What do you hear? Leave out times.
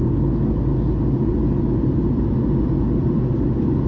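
Steady cabin noise inside a Boeing 737-800 in flight, heard from a window seat beside the wing and its CFM56-7B engine: a loud, unbroken low rumble of engine and airflow, with a faint steady hum on top.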